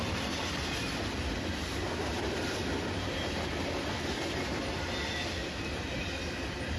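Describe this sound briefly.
A BNSF double-stack intermodal freight train's well cars rolling past: a steady rumble of steel wheels on rail with clickety-clack over the track.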